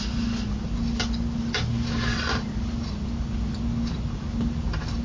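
A metal fork clicking against a clear food dish four times, loudest about one and a half seconds in, with soft scraping of the fork through rice and green beans in between.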